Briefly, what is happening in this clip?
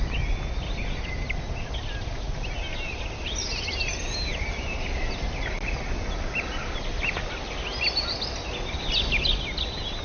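Small songbirds singing in an overlapping chorus, many short chirping and trilling songs throughout, over a steady low rumble of wind noise on the microphone.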